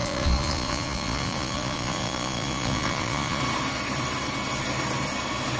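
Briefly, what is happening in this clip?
Mini lathe running, its motor and spindle humming steadily while a boring bar is fed into a Delrin bushing.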